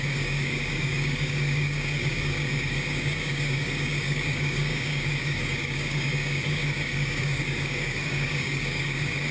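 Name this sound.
aircraft engine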